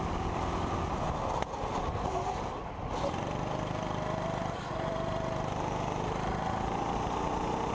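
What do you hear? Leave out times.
Honda-powered rental go-kart's four-stroke engine running flat out on track, its pitch climbing as the kart accelerates and sagging as it lifts off for turns.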